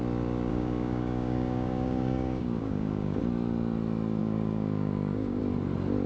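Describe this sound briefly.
Motorcycle engine and exhaust under way, heard from the rider's seat. The revs climb and drop back sharply several times.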